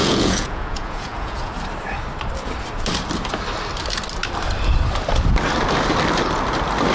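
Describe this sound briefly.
Crunching of loose gravel and clattering of corrugated plastic duct as it is handled, in irregular clicks and scrapes.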